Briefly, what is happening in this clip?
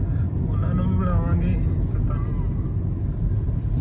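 Loud, steady low rumble of a car's engine and tyres on the road, heard from inside the moving car's cabin.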